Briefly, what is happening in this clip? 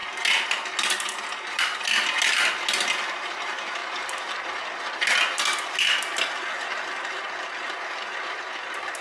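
Glass marbles rolling and clattering down a plastic marble run, clicking against the track and each other as they circle and drop through plastic funnels.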